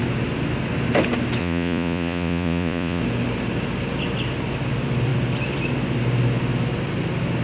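A steady low hum, with faint bird chirps now and then and one sharp click about half a second in as the bolts are handled.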